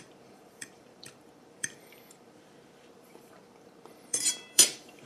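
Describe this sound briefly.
Metal fork clinking on a ceramic plate.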